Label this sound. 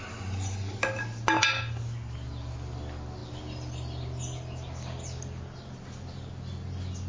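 metal clink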